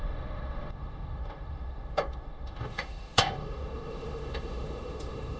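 Water filling a kettle stops about half a second in; a couple of clicks follow, then the portable gas stove's igniter clicks loudly and the burner lights, hissing steadily under the kettle.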